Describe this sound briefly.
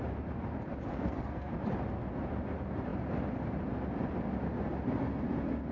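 Steady cabin noise of an Airbus A350-1000 climbing just after takeoff: a low drone of engines and rushing air heard from inside the cabin.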